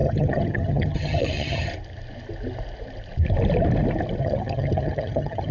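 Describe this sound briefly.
Scuba diver breathing through a regulator underwater: a short hiss on each inhale.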